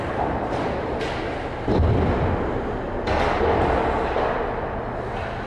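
Ice hockey play close to the net: sharp clacks of sticks or puck, and a loud thud nearly two seconds in, over a steady noise of skating.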